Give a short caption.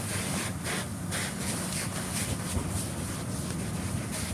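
Fire hose stream hissing onto a burning car, the hiss surging and easing as the water turns to steam, with fire crackling.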